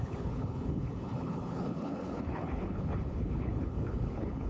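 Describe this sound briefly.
Large Caterpillar hydraulic excavators working at a truck-loading site: loud, steady diesel machinery noise.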